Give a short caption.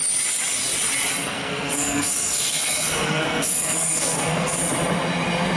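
Thameslink Class 700 electric multiple units running through the station: a continuous rumble of wheels on rail.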